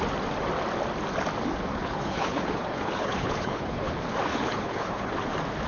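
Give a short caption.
Small surf breaking and washing through the shallows, a steady rush of water and foam, with some wind on the microphone.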